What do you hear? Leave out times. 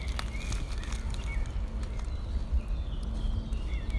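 Woodland ambience: scattered small songbird chirps and calls over a steady low rumble, with a few sharp clicks.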